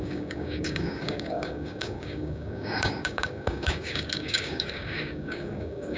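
LEGO Technic plastic pieces clicking as they are pressed and snapped together by hand: a quick run of about half a dozen sharp clicks around three to four seconds in, with a few lighter clicks before and after.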